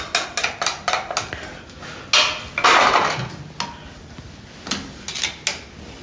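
Small hard models and figures clicking and clattering as they are picked up and set down by hand on a display shelf: a run of quick taps, a louder clatter about two and a half seconds in, then a few more taps.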